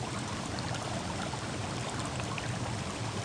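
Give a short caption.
Stream water running and splashing over rocks, a steady rush that holds at one level.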